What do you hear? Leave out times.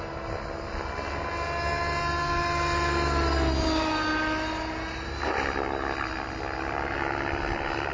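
Electric RC helicopter flying 3D manoeuvres in the distance. Its rotor and motor whine keeps rising and falling in pitch, with repeated swells of louder blade noise as the collective is pumped under load.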